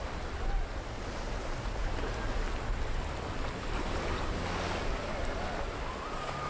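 Rough, churning water splashing and rushing around a boat hull, with wind rumbling on the microphone.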